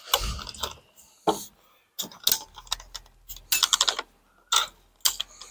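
Sharp plastic clicks and snaps from a telescoping tripod work light as it is set up, with its head and pole sections handled and extended. There is a few single clicks and a quick run of clicks about three and a half seconds in.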